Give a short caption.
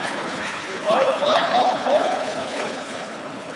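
Indistinct voices echoing in an indoor ice rink.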